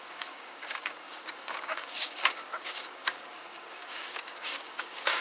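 Paper pages of a disc-bound journal being handled and turned: soft scattered rustles and ticks, with a longer page-turn rustle about five seconds in.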